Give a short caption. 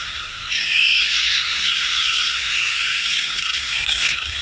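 Small electric motor and gears of a Losi Trail Trekker RC crawler whining as it drives, the pitch wavering with throttle and cutting out abruptly several times when it stops and starts.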